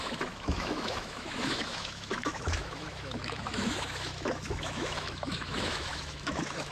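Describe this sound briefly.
Kayak paddle strokes splashing and dipping in shallow, fast-flowing river water, over the steady rush of the current running across stones.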